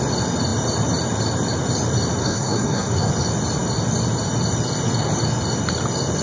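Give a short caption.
Night insects chirping steadily: a continuous high trill with an evenly pulsed chirp over it, on a low background hiss.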